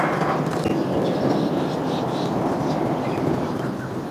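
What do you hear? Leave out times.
Steady background noise of an outdoor setting, even and unbroken, with no distinct handling sounds standing out.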